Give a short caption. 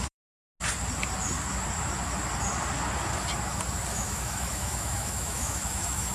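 Steady high-pitched drone of insects.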